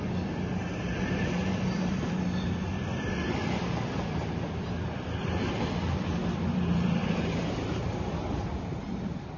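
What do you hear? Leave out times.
Pair of CrossCountry Voyager diesel-electric multiple units (a Class 221 leading a Class 220) pulling away and passing close by, their underfloor diesel engines working under power with a steady low drone.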